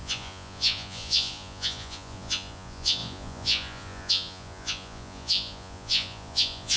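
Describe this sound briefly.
A flock of Eurasian tree sparrows chirping.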